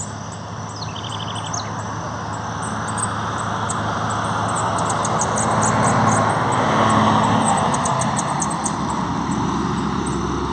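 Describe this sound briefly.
A small songbird sings in short bursts of rapid, high chirps, several times, over a steady buzz of crickets.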